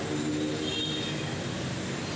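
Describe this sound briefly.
Street ambience.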